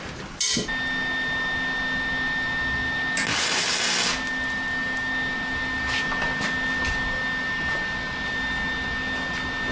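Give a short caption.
Arc welding on a square-tube steel frame.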